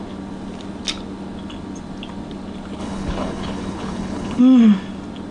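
A person chewing a mouthful of Salisbury steak and gravy, with faint soft mouth clicks, over a steady low hum. Near the end comes one short voiced "mm" that falls in pitch.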